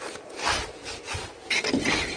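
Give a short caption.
Sponge wiped over a clay ridge tile and its mortar joint in short, irregular rubbing and scraping strokes, cleaning off excess mortar.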